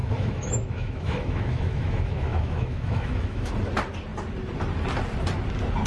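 Indian Pacific passenger train running, heard inside the carriage: a steady low rumble from the rails, with scattered sharp clicks and rattles from about four seconds in.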